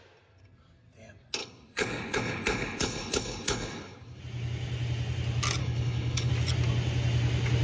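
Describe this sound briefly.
Hammer blows on a cold chisel against seized screws.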